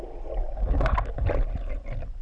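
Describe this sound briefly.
Muffled underwater sound picked up by a submerged action camera.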